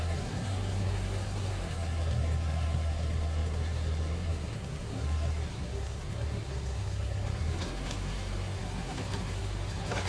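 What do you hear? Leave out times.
Small homemade tractor's engine running while it powers a homemade backhoe digging sand.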